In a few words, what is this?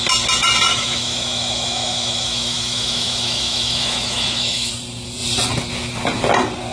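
metal clinks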